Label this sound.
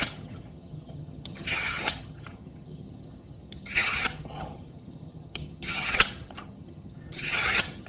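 vegetable peeler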